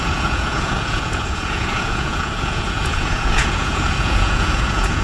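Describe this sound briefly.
Steady low rumbling noise with a light hiss.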